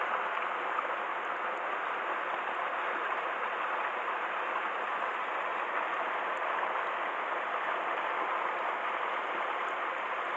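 Shallow mountain headwater stream running over stones: a steady rush of flowing water, even throughout.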